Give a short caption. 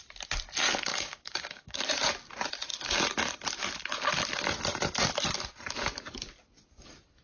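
Irregular rustling and crinkling from a freshly opened pack of Donruss Optic baseball cards being handled, the glossy cards sliding against one another in the hands.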